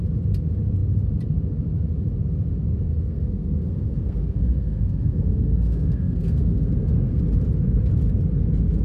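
Airbus A320-200 landing, heard inside the cabin: a steady low rumble of engines and airflow that grows louder in the second half as the wheels meet the runway and the ground spoilers come up, with a few faint clicks.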